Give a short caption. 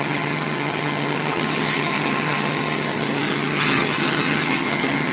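Steady drone of construction machinery running on site, an engine holding an even pitch.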